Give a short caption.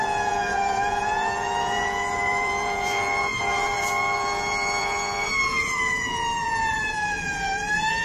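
Fire engine siren wailing, heard from inside the cab.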